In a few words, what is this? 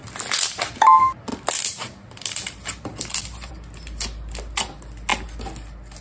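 slime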